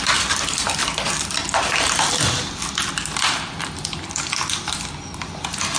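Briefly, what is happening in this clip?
Irregular clicking, crackling and rattling of small plastic toy pieces and their packaging being handled and unwrapped.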